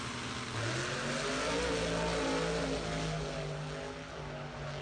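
Drag race car launching and accelerating hard down the strip, its engine revving up in pitch and then pulling at a steadier pitch with brief breaks.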